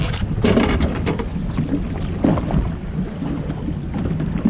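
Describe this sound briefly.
Wind buffeting the microphone and choppy waves slapping a small fishing boat's hull, with scattered knocks and splashes as a walleye is played, netted and brought aboard.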